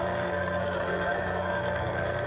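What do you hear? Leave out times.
CFMoto C-Force 520 ATV's single-cylinder four-stroke engine running steadily as the ATV cruises along an asphalt road at an even speed.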